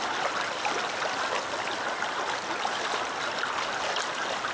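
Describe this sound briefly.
Small waves lapping against a rocky lake shore and concrete boat ramp: a steady splashing and trickling with a fine crackle of water on stones.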